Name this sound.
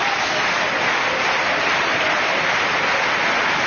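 crowd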